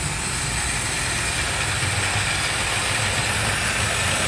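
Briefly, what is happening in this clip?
Hornby OO gauge model GWR 6100 class 2-6-2 tank locomotive running with a short freight train.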